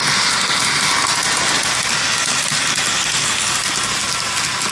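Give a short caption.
HO scale model train running round its sectional track.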